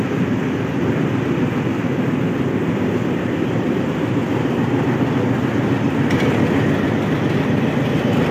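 Pakistan Railways HBU-20 diesel-electric locomotive idling, heard from close alongside: a steady, even engine sound with no change in speed.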